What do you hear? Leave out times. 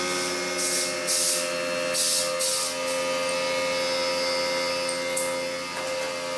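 Air compressor running with a steady hum while a bicycle inner tube is partly inflated through its Presta valve to seat the tire bead.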